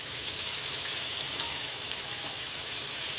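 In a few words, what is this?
frying food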